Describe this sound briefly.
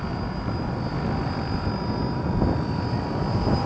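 Two large electric-powered scale model tandem-rotor helicopters (1/7-scale CH-113 Labrador / CH-46 Sea Knight, Kontronik Pyro 850 motors, 2.2 m rotors) flying together: a steady high whine from the drives over continuous rotor noise.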